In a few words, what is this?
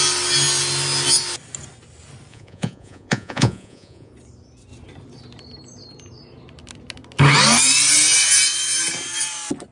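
mitre saw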